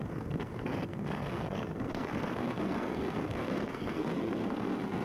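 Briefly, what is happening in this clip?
Heavy storm surf churning and breaking close to shore, with wind buffeting the microphone in a steady loud rush.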